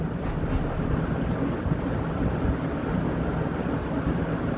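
A steady low hum and rumble of machinery, even throughout, with a constant droning tone.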